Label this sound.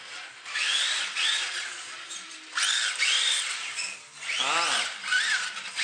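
RC car motor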